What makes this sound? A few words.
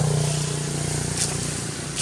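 engine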